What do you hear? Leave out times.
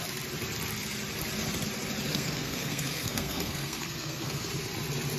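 Model trains running on exhibition layouts: a steady low rumble and hiss from the locomotives' motors and wheels on the track, with hall background noise.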